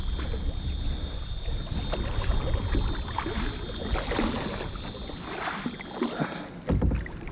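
Wind rumbling on the microphone in a canoe, with a steady high-pitched buzz that stops about six and a half seconds in, then a few loud knocks near the end.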